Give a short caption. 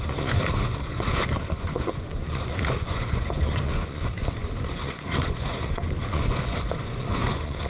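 Kayak paddle strokes: repeated splashes and water dripping off the blade beside a sea kayak's hull, with wind rumbling on the microphone.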